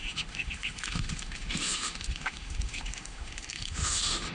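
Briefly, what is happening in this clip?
Mallard ducklings peeping: many short, high peeps from several chicks, overlapping and irregular.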